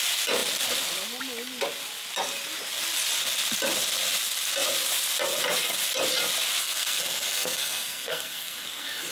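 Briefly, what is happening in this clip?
Okra, onions and pepper frying in bacon grease, sizzling steadily while they are stirred. About a dozen sharp clicks and scrapes of the stirring utensil against the cookware are scattered through.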